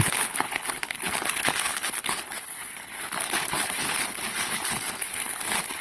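Plastic poly mailer and clear plastic wrapping crinkling and rustling as a plastic-wrapped bundle of gloves is pulled out of the mailer. It makes a dense, continuous run of small crackles.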